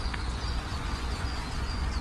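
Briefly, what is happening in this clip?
Steady noise of water trickling and running over rocks in a shallow mountain stream, with bursts of high chirping coming and going.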